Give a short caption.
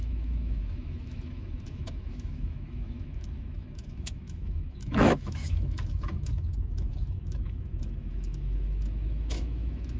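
A car driving slowly through town: steady low rumble of engine and tyres on the road.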